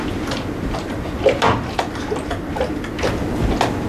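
A dozen or so faint, irregularly spaced clicks and ticks over a low room hum. The loudest pair comes about one and a half seconds in.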